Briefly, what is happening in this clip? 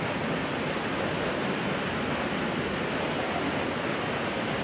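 Steady, even rushing background noise in a large indoor space, with no distinct events.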